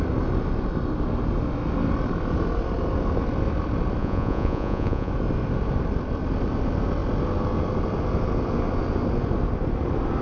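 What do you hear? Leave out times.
Suzuki V-Strom 250's parallel-twin engine running at a steady cruise, its note drifting slowly up and down, under a heavy, steady rush of wind on the camera microphone.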